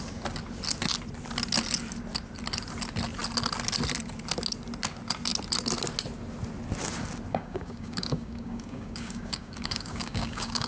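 Poker chips clicking as a player handles and shuffles them at the table: an irregular run of small, sharp clicks over a faint steady hum.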